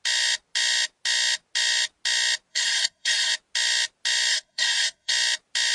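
iPhone alarm going off: a repeating beep, about two beeps a second, each short and high-pitched.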